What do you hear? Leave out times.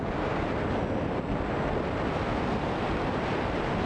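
Loud, steady wind rush from airflow over the onboard camera's microphone on a Skywalker FPV plane in flight.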